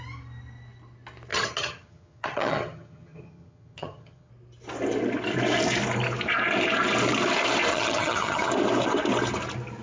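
A few sharp knocks, the loudest about two and a half seconds in, then a tank-type toilet flushes: water rushes loudly for about five seconds and tapers off near the end.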